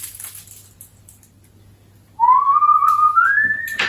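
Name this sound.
whistling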